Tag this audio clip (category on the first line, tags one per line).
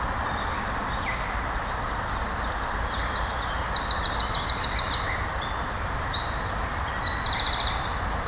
Soundscapes > Nature
alice-holt-forest
phenological-recording
field-recording
meadow
soundscape
nature
natural-soundscape
raspberry-pi